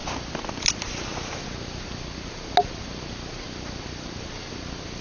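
Two brief, sharp metallic clicks about two seconds apart from a Smith & Wesson Model 629 .44 Magnum revolver being handled as it is raised to aim, over a faint steady background.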